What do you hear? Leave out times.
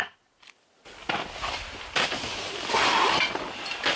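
A wooden baton striking tent stakes.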